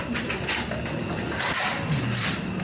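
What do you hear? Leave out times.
Irregular clicks, taps and light clanks of hands and tools on the sheet-metal casing and parts of an inverter air-conditioner's outdoor unit as it is being taken apart.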